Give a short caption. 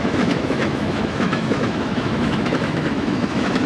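BNSF intermodal freight train approaching and going by at speed. The sound grows steadily louder.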